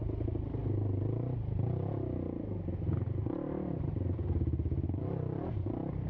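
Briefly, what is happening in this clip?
Dirt bike engine heard from the rider's helmet-mounted camera, revving up and down as the rider climbs over rough ground.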